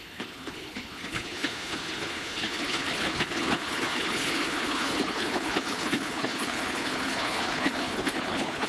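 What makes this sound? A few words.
train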